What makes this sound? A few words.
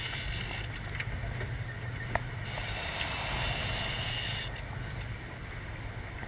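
boat engine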